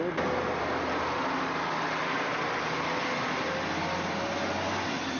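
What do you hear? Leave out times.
A car passing close by on the street, heard as a steady stretch of engine and tyre noise.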